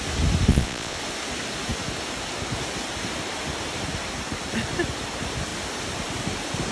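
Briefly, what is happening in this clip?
Wind buffeting the microphone over a steady rush of ocean surf.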